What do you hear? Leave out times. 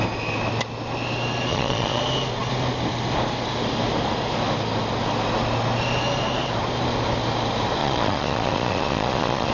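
Suzuki GS650G Katana's air-cooled inline-four engine running on the road.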